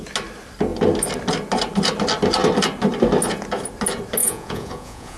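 Black knobs being screwed back onto the stainless steel firebox door plate: a quick run of small clicks, taps and scrapes of knob and hands on the metal, thickest in the middle and thinning out near the end.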